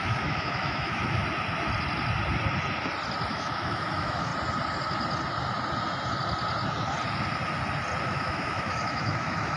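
Water pouring over a dam's weir and churning below it, a steady rushing noise.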